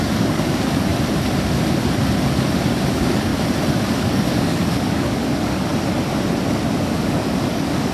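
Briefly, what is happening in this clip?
River water swollen by monsoon rain rushing and churning over a low weir: a steady, deep rush of white water.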